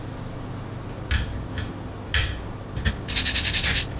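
Hands rummaging in a small plastic bag of kit hardware: a few short scratchy rustles, then a quick run of rapid scraping rattles about three seconds in.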